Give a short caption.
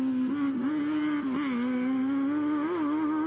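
Fiat 126p with a swapped-in Honda CBR900RR inline-four motorcycle engine, run hard at high revs, its pitch repeatedly rising and falling with the throttle.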